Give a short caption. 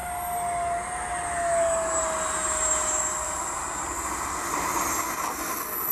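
Radio-controlled jet's engine on landing, a high whine slowly falling in pitch as it is throttled back.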